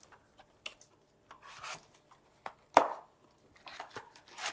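A cardboard blaster box of trading-card packs being opened by gloved hands: scattered scrapes, clicks and rustles of the cardboard, with one sharp snap about three seconds in.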